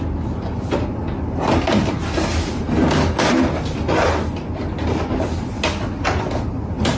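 Plastic mesh pre-filter being pressed and seated onto the front of a Samsung AX60R5080WD air purifier: several light plastic knocks and clicks, the sharpest about three seconds in.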